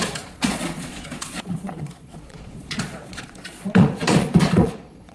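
A vizsla dog tearing and shaking a cardboard package: several separate bursts of cardboard rustling and ripping, the loudest from about three and a half to four and a half seconds in, together with a few low vocal sounds from the dog.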